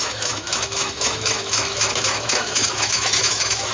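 Metal spoon beating thick wheat-flour and jaggery batter in a steel bowl, a rapid run of clicks as the spoon strikes and scrapes the bowl's side. The batter is being stirred with added water to loosen it and dissolve the jaggery.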